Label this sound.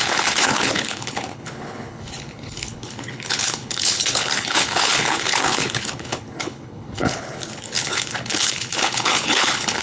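card pack wrapper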